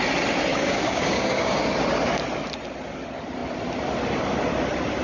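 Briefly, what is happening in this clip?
Prevost X3-45 express coach driving past close by and moving off, its diesel engine and tyres making a steady rushing noise.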